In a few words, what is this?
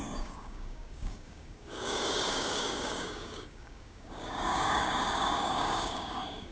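breathing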